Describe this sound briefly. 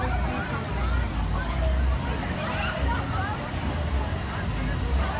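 Fairground din: a steady low rumble of ride machinery under scattered chatter from the crowd.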